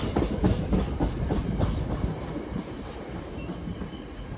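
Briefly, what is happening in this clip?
NJ Transit electric push-pull commuter train passing close by.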